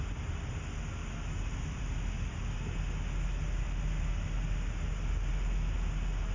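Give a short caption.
Steady industrial machine noise in a grinding shop.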